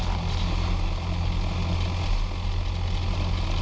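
Cessna 172's piston engine and propeller running at low power, a steady low drone heard inside the cabin.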